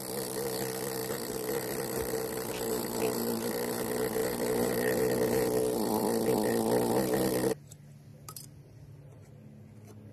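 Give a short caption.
Pneumatic air chisel running against stone as it cuts along a template outline. Its buzz rises and falls in pitch as it works.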